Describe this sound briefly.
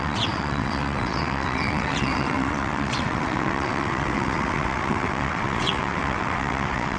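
House sparrows chirping: about ten short, sharp chirps at irregular intervals.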